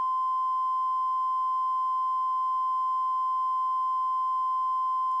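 Broadcast test tone played with colour bars at the head of a tape: one steady, loud pure tone that cuts off suddenly just before the end.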